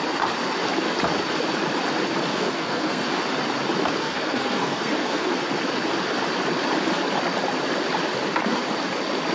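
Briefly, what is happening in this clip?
Small rocky stream flowing over boulders in a steady rush, with a few sharp clicks scattered through it as hands work stones in the water.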